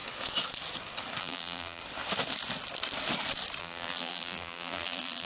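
A long power rope swung by a handle, sweeping and dragging across sandy, gravelly ground in repeated hissing, scraping strokes, about one or two a second.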